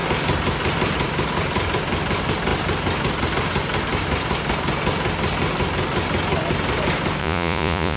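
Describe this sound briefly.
Engine of a truck-mounted borehole drilling rig running steadily at a constant speed, a dense, even machine drone with a fast pulse, while the rig brings water up out of the borehole.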